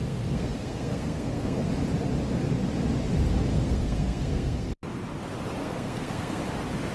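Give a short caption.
Steady rushing of wind on the microphone, like surf, with a heavy low rumble.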